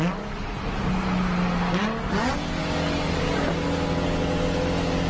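Nissan 350Z's VQ35 V6 pulling under load at speed, heard from inside the cabin, its engine note mostly steady with a short rising change in pitch about two seconds in and another change near four seconds.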